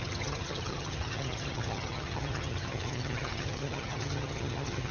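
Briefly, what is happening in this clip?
Water from a bamboo-tube waterfall fountain pouring and trickling into an aquarium tank, a steady, unbroken splashing.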